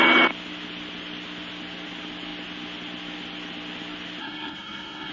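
FDNY Manhattan dispatch radio channel between transmissions: a short loud burst of static cuts off suddenly about half a second in as the last transmission drops. A steady hiss with a low hum follows on the open channel.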